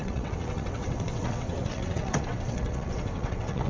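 Boat engine idling with a steady low rumble, and a single sharp click a little past two seconds in.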